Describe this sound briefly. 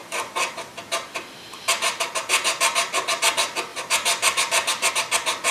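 A small hand file rasping back and forth along the edge of an f-hole in a wooden guitar body, in quick short strokes. The strokes come in several runs broken by short pauses. The edges of the f-hole are being smoothed and cleaned up before finishing.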